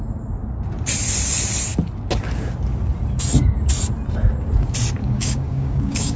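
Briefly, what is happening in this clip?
Aerosol spray-paint can spraying metal casters.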